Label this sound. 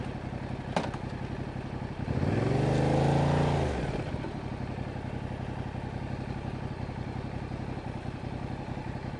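motorcycle engine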